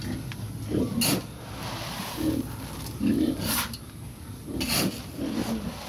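Pigs grunting, with several short, sharp rattling scrapes as a metal scoop is dug into a drum of feed pellets.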